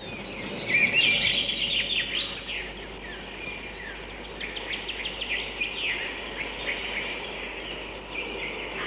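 Birds chirping and trilling in a forest ambience, with many quick repeated chirps over a steady soft hiss, busiest about a half to two and a half seconds in.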